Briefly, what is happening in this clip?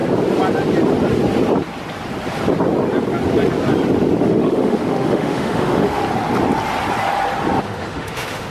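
Wind buffeting the microphone over the steady rumble of speedboat engines and water sloshing against the hulls, broken by two sudden shifts in the sound.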